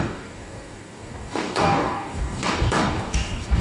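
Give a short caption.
A squash ball bounced several times on the court floor before a serve, faint and evenly spaced.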